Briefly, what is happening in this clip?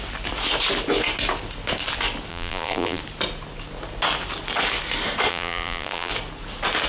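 Irregular clicks, knocks and rustles of a person shifting about and handling things, with a few duller thuds among the sharper clicks.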